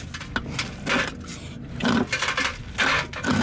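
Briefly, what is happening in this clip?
Small PE-100x150 jaw crusher turned by hand, its jaws cracking a piece of rock.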